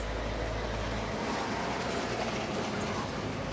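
Steady vehicle noise: a deep rumble that drops away about a second in, over an even hiss.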